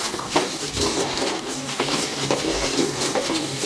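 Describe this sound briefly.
Battery-powered undercover cat toy running: a low steady motor hum while the wand sweeps around beneath the nylon cover, rustling and scraping against the fabric and cardboard, with many small clicks and taps.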